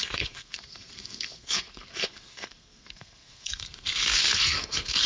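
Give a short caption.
A person biting into and chewing watermelon, in two spells of dense chewing.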